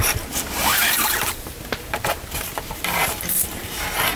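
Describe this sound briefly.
Nylon paracord strands sliding and rubbing against each other and the fingers as a strand is drawn through a loop of a cobra weave knot, in several short rustling bursts.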